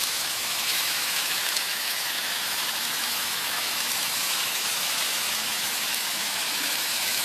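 Steady hissing sizzle of chili spice paste cooking in a wok on a portable gas stove.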